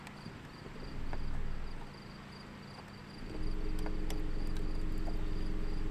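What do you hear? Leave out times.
Insects chirp in a fast, steady pulse throughout.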